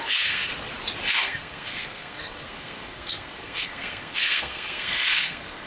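A spoon scooping flour out of a container and tipping it into a mixing bowl: four short scratchy rasps in two pairs, with a couple of faint ticks between them.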